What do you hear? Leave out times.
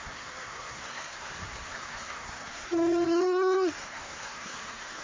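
Steady rush of stream water.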